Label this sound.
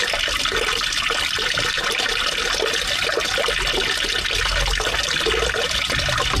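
water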